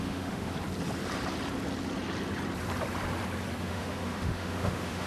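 Steady wind buffeting the microphone over water washing along the hull of a traditional Tagus sailing boat under way.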